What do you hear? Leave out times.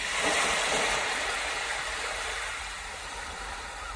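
Sea surf washing over a pebble and rock shore.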